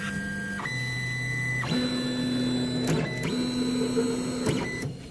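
Polaroid PlaySmart 3D printer auto-homing: its stepper motors whine in steady tones that jump to a new pitch every second or so as the axes move in turn, with a few short clicks. The motors stop about four and a half seconds in.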